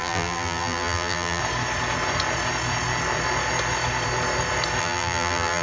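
KitchenAid stand mixer's motor running steadily, its flat beater turning through thick cookie dough in a stainless steel bowl, with a faint tick about once a second.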